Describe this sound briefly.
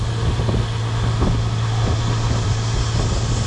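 Yamaha Tracer 900's three-cylinder engine running at low road speed, with wind buffeting the microphone.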